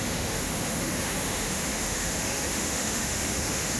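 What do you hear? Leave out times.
Multnomah Falls: a steady rush of falling water plunging into its pool, even and unbroken.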